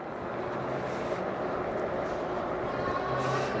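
Steady wind and fat-tyre road noise from an e-bike riding at about 15 mph on pedal assist, building slightly. A faint motor whine rises in pitch near the end as the bike speeds up.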